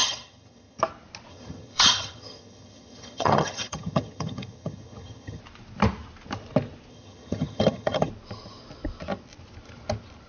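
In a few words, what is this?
staple gun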